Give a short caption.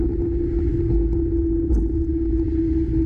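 Wind noise on the microphone of a camera riding on a moving bicycle.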